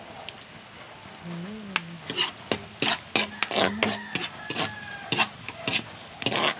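Onion and garlic sizzling in butter in a wok, with a steady hiss. From about two seconds in, a utensil scrapes and knocks against the pan in quick, uneven strokes as the food is stirred.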